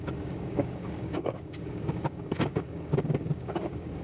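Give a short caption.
An RV air conditioner hums steadily while things are set down and moved about on a kitchen counter, giving many short clicks and knocks.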